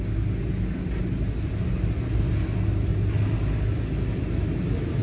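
Steady low engine rumble heard from inside a car as it creeps onto a ro-ro ferry's vehicle deck.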